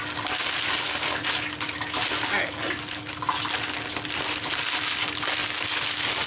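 Thin plastic packaging bag crinkling and rustling as it is handled and crumpled, in uneven swells, over a faint steady hum.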